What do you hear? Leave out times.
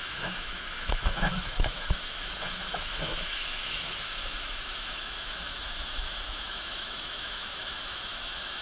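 Waterfall pouring into a rock pool, a steady rush of falling water.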